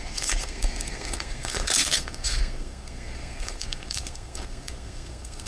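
Hands handling trading cards and their plastic holders and packaging: scattered light clicks and rustles, with a louder crinkling, tearing burst about one and a half seconds in.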